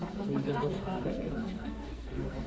hosingen, soccer field
At the villages soccer field during the second half of a game with two local football teams.. The sound of the referee pipe, ball attacks, a foul and conversations of the local fans and visitors.
Hosingen, Fußballfeld
Beim Fußballfeld des Ortes während der zweiten Halbzeit eines Spiels mit zwei regionalen Fußballmannschaften. Das Geräusch der Pfeife des Schiedsrichters, Ballangriffe, ein Foul begleitet vom Unterhaltungen und Kommentaren der lokalen Fans und Zuschauer.
Hosingen, terrain de football
Sur le terrain de football du village durant la seconde mi-temps d’un match entre deux équipes locales. On entend le sifflet de l’arbitre, des attaques de balles, une faute et les conversations des supporters locaux et des visiteur